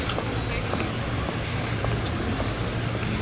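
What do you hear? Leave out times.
Street crowd noise: a babble of many distant voices over the steady low hum of vehicle engines.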